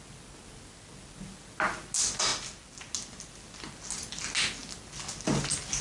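Sticky white-glue slime being stretched and squeezed by hand, giving a scatter of sharp clicks and crackles that begin about one and a half seconds in.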